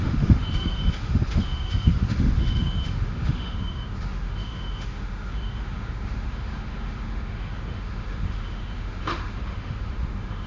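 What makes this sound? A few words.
reversing alarm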